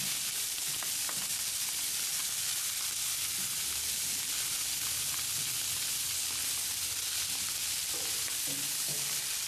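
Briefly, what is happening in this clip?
Broccoli, onion and sausages sizzling on a hot steel flat-top griddle, a steady hiss.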